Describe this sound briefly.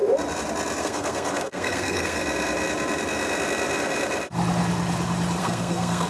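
Electric transfer pump running, moving whiskey wash through a hose into the copper still pot, with a steady motor whine and the rush of liquid. The sound changes abruptly a few times, and one stretch carries a low steady hum.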